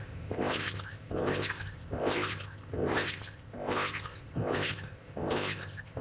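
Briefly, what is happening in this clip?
Mueller Energy 8 kg top-load washing machine agitating a small load of white clothes in a low water level.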